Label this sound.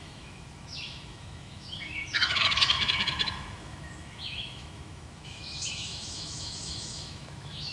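turkey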